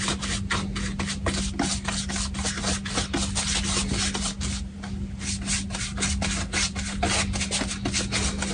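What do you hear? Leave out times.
Paintbrush scrubbing a black coating onto a wooden seat board.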